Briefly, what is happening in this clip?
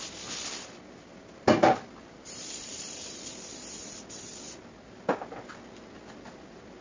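A metal baking pan knocking and clattering on the counter while kale rustles.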